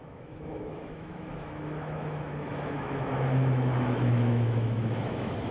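Four-engine C-130 Hercules turboprop air tanker passing low overhead: a steady propeller drone that grows louder through the first half, its humming pitch dropping slightly as it goes by.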